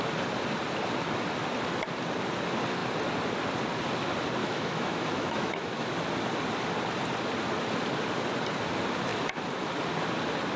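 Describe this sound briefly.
Steady rushing of a rocky mountain stream, with about seven sharp, irregularly spaced knocks of a chef's knife on a wooden cutting board as a green bell pepper is cored and sliced.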